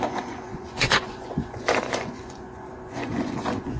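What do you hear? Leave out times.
Cheetos Flamin' Hot Minis rattling and sliding inside their cardboard snack canister as it is tipped up and poured into the mouth: a scattering of short clicks and rattles.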